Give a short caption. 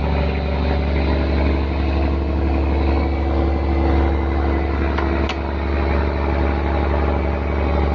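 Fishing boat's engine running steadily at an even speed.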